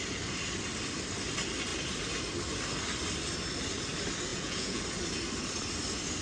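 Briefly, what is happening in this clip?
Steady city-street background noise: a low rumble of traffic and the hum of the street.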